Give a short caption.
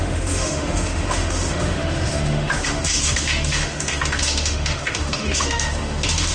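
Curry leaves frying in hot mustard oil in an aluminium pot, crackling and spitting.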